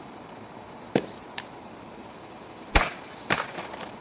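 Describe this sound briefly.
Small four-wheeled robot with white wheels.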